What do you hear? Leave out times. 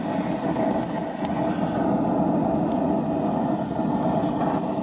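Oxy-fuel torch flame burning steadily as it heats a rusted, seized latch pin to free it, with scattered small clicks over the steady noise.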